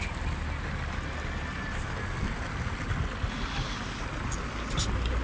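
Steady, low outdoor rumble, with a few faint clicks near the end.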